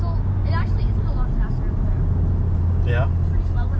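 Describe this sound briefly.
Steady low drone of a Honda Civic Type R's four-cylinder engine and tyres heard inside the cabin while the car slows on the road. Short bits of voice come over it now and then.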